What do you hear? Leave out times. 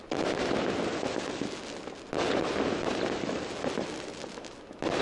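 Pyromould 'Catwalk' 48-shot firework cake firing.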